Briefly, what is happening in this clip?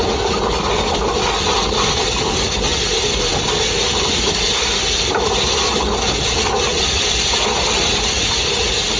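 Peckett industrial steam locomotive running along the track, heard from its coal bunker: a steady mix of wheel-on-rail noise and steam hiss.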